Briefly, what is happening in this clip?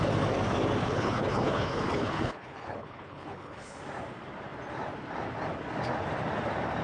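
Scania V8 truck with open exhaust pipes running loud as it rolls slowly past.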